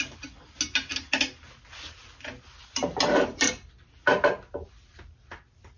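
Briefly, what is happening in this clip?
Scattered metal clinks and knocks from a wrench working a clamp bolt while the steel tubing of a hollowing rig is twisted and shifted on a stone tabletop. There are about a dozen separate strikes.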